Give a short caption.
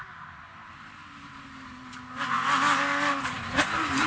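Porsche 911 rally car's flat-six engine at high revs, its note rising and breaking off at gear changes.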